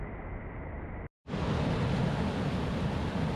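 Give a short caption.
Steady rushing of water over small waterfalls on a rocky creek.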